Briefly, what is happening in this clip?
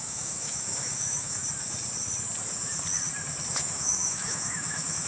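Insects droning steadily in a high pitch, slowly growing louder.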